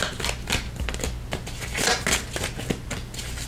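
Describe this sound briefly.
A deck of tarot cards being shuffled by hand: an irregular run of quick snaps and slaps of card on card.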